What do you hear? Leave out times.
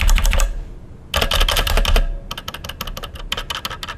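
Typing on a Motospeed CK101 tenkeyless mechanical keyboard with Outemu red linear switches and double-shot ABS keycaps.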